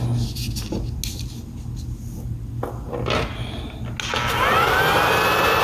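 Light handling rustles and a couple of clicks. About four and a half seconds in, a heat gun switches on: its fan whine rises and settles into a steady blowing hiss.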